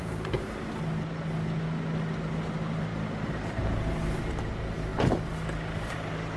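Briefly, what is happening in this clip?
Motorbike engine idling with a steady low hum.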